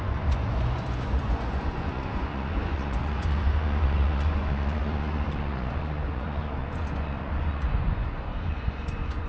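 Low engine rumble of passing motor vehicles, swelling about three and a half seconds in, with a steady droning hum coming in during the second half.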